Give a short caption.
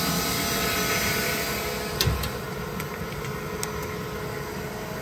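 Kaeser ASD 50 T SFC inverter-driven rotary screw air compressor running under load with its service panels open: a steady machine hum with several steady whining tones over an airy rush.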